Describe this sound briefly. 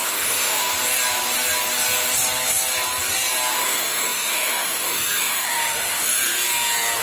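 Water splashed and poured by hand over a curved steel bill hook blade held in tongs, with many sharp clicks and taps.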